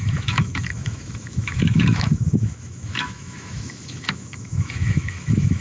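Irregular low rumbles of wind and rubbing on a chest-mounted camera's microphone, with scattered short clicks and rattles from a spinning rod and reel being handled.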